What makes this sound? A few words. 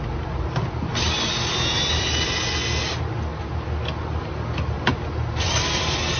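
electric screwdriver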